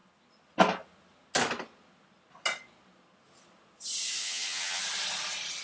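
Three sharp clanks of cookware in a stainless-steel sink, then a loud hiss as water hits a hot frying pan and flashes to steam, fading over the last couple of seconds.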